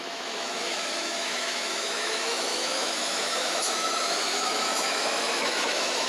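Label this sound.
underground train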